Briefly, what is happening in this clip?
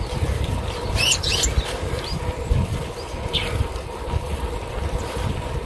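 Footsteps of a person walking on an asphalt road, with a low rumble on the microphone from handling and air movement.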